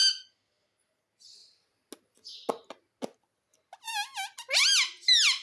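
Indian ringneck parakeet calling: a short high call at the start, a few faint clicks in the middle, then a run of loud high calls that rise and fall quickly in pitch near the end.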